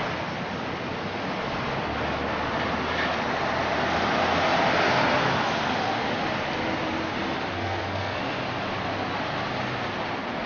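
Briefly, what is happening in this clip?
Street traffic: cars driving past one after another, each swelling and fading, with engine hum underneath.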